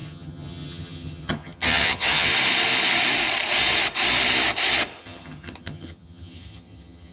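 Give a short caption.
Power tool on a 10 mm socket running in two spells as fan shroud bolts are backed out, stopping briefly in between. Light clicks of metal parts follow.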